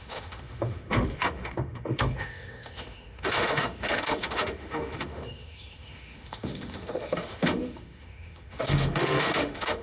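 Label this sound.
tongue jack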